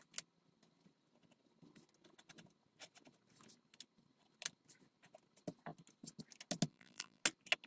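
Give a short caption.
Sparse small clicks and light scrapes of a hand knife cutting openings out of leather on a stone countertop.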